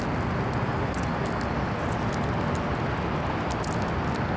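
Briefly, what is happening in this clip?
Steady rushing outdoor background noise, such as wind or distant traffic.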